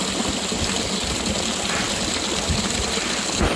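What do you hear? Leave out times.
Water running steadily while a horse drinks from a trough.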